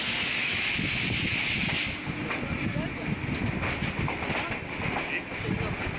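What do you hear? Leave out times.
Passenger train coaches rolling slowly, wheels knocking irregularly over the rails.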